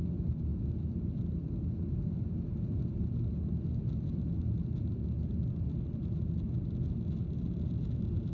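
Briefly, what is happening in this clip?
Jet airliner cabin noise during takeoff and climb-out: the engines and rushing air make a loud, steady low rumble with a faint high whine above it.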